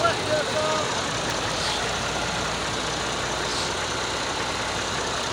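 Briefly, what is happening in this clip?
Diesel engine of a Volvo EW145B wheeled excavator idling steadily.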